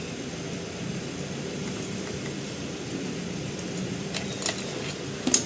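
Steady background hum, then a few sharp clicks and clinks from the second half on as a screwdriver and screws are worked against an office chair's metal seat mechanism. The loudest click comes about five seconds in.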